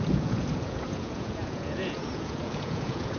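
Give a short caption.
Wind rumbling on the microphone over the steady wash of shallow sea water around rocks.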